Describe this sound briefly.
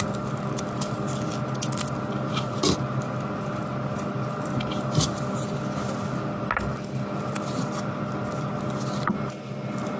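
Small clicks and scrapes of fine steel tweezers working inside an opened smartphone, unclipping flex-cable connectors and lifting a thin antenna cable.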